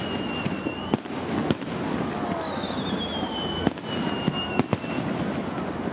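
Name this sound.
fireworks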